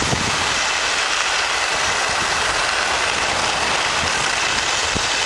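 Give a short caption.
Wind rushing over the microphone of a camera carried by a moving skier, with the steady hiss of skis sliding on packed snow.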